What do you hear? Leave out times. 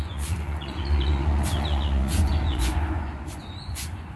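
Stiff broom bristles scraping and flicking across stone pavers.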